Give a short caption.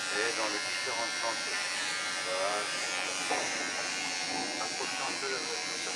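Handheld electric shaver buzzing steadily as it is run over the face, with quiet talk over it at times.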